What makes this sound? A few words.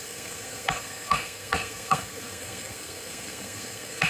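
knocking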